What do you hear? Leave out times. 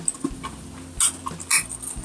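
Close-miked mukbang eating sounds of pork binagoongan and rice eaten by hand.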